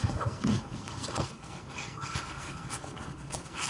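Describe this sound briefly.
A handful of short knocks and rustles, spaced apart with quiet between, as the pieces of a cut-open bowling pin are pulled apart and handled: its red outer shell and the cardboard tube inside.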